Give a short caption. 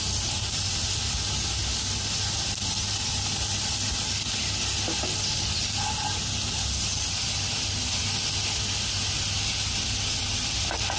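Potatoes and French beans sizzling in a nonstick frying pan as they are stirred with a silicone spatula. Occasional sharp knocks and scrapes of the spatula against the pan come through.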